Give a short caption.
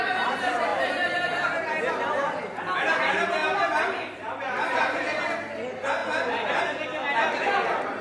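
Many voices talking over one another: busy crowd chatter in a large room.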